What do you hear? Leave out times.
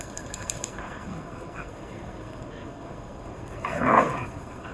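Distant dogs play-fighting, mostly quiet.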